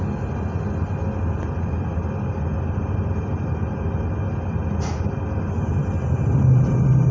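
SNCF Z2N double-deck electric multiple unit Z 20891 running: a steady low rumble with several steady tones, getting louder near the end, and a brief click about four and a half seconds in.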